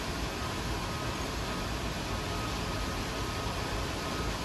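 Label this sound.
subway train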